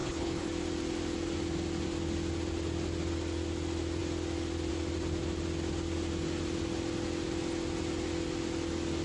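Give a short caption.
Ryko Radius HT touchless car wash gantry spraying high-pressure water over a minivan: a steady hiss of spray over the machine's hum.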